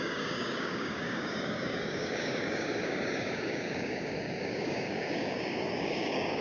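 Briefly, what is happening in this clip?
Harrier jump jet's Rolls-Royce Pegasus vectored-thrust engine running at hover thrust as the jet hangs low in jet-borne flight.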